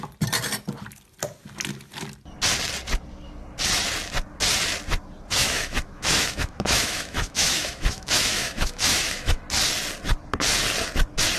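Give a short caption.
Slime and green foamy slime pressed and squished right against a microphone: dense, irregular crackling and popping. The texture changes abruptly several times as one short clip cuts to the next.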